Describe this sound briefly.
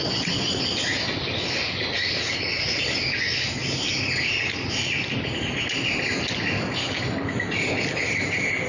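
A faint, steady chorus of insects with occasional bird chirps, and a few sharp clicks scattered through it.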